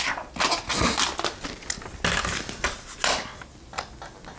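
Construction paper rustling and crinkling as it is handled, with scattered light clicks and knocks as a small paper trimmer is picked up and set in place; the sharpest click comes a little after three seconds in.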